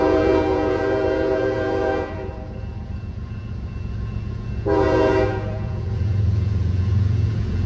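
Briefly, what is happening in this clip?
CSX diesel locomotives' air horn sounding in blasts.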